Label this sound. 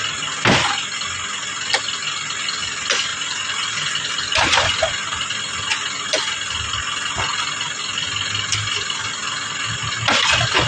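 fruit bunch handling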